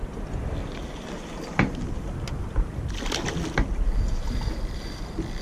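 Water lapping against a small boat's hull with wind on the microphone, and a few sharp knocks and splashes, about a second apart, while a fish is reeled in to the side of the boat on a light rod.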